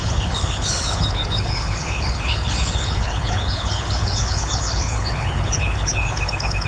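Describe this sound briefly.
Honeybees flying in and out at a beehive entrance, over a steady low hum, while songbirds sing repeated trilling phrases throughout.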